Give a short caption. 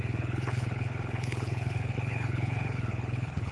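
Small motorcycle engine running steadily while being ridden along a dirt path.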